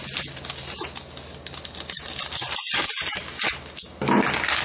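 A crinkly snack bag being handled and opened, with irregular rustling and crackling.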